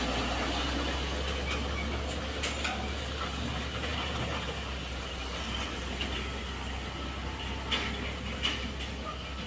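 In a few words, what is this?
truck engine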